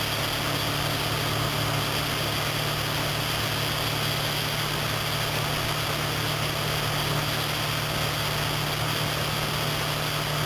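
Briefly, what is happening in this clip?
Motorcycle engine running steadily at highway cruising speed.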